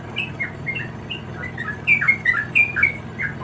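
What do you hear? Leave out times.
Yellow-vented bulbuls (trucukan) chirping: short clusters of two to four notes.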